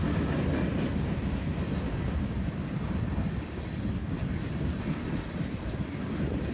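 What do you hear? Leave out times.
Freight train cars rolling past close by at a steady speed: a continuous rumble of steel wheels on the rails with clacking from the wheels and couplings.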